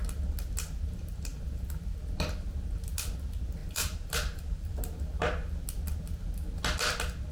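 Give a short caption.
Fire crackling in a home fireplace: irregular sharp pops and snaps, a few louder than the rest, over a steady low rumble.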